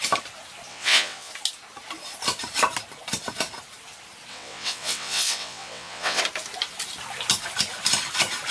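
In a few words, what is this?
knocking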